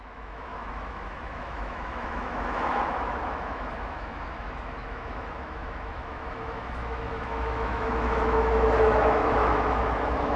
under the pedestrian bridge, Muggenhof/Nuremberg
highway and train sounds reflected off the bottom of the bridge